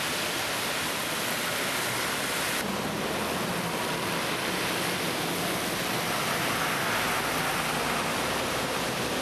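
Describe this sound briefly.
Traffic driving through deep flood water on a highway: a steady rush of tyres splashing and engines running, with abrupt shifts where the footage is cut.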